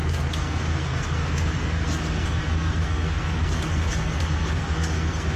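A steady low mechanical hum made of several even low tones, with a few faint light clicks over it.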